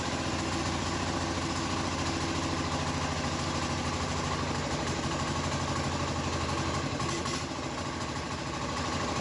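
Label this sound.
diesel engine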